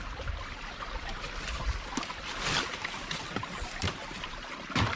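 Sticks and brush of a beaver dam rustling and clicking as a plastic bottle is shoved in among them, with water trickling through the dam. A few sharp knocks, the loudest near the end.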